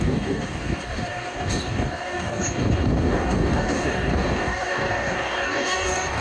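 Low rumble of a train at a railway level crossing, swelling about two and a half seconds in, over a faint steady tone. A few sharp clicks come in near the end.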